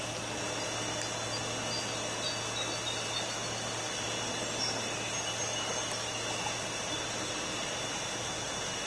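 Steady rush of a wide river running high and fast, at about 6,500 cfs, with a low steady hum underneath. High steady insect trilling and a few short high chirps sit above it.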